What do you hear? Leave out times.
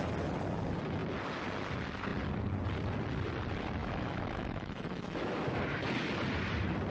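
Continuous battle din of explosions and shellfire, a dense rumble that swells several times.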